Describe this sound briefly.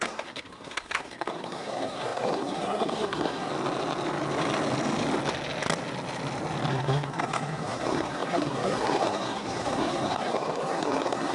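Skateboard wheels rolling on pavement, broken several times by sharp clacks of the board popping and landing, and cutting out abruptly a few times.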